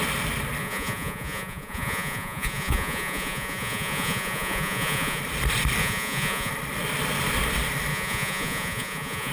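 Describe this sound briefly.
Snowboard sliding through deep powder.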